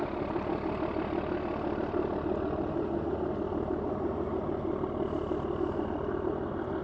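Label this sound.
tugboat engine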